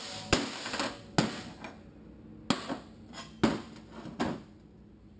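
Toyota A340 transmission's third (direct) clutch drum being rapped against a steel workbench to knock the clutch piston out of its bore: a run of sharp metal knocks, about one a second.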